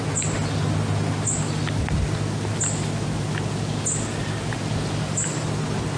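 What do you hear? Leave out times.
Outdoor ambience in steady rain.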